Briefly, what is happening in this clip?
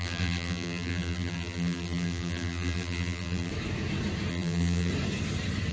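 Amtrak passenger train's stainless-steel coaches passing at speed.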